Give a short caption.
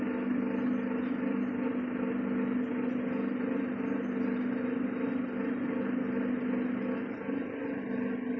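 Electric potter's wheel motor humming steadily as it spins, a constant drone of several held tones.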